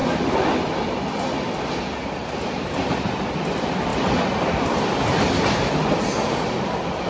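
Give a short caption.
Express train coaches rushing past at speed, wheels clattering over the rail joints.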